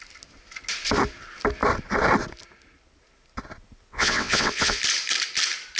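Airsoft guns firing: a few separate shots about half a second in, then a quick run of sharp shots from about halfway through.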